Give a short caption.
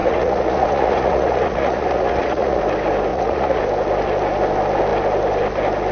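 Steady rumble of a railway carriage running along the track, heard from inside the carriage on an old film soundtrack.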